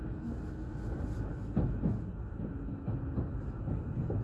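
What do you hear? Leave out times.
E5 series Shinkansen running noise heard from inside the cabin: a steady rumble of wheels on rail.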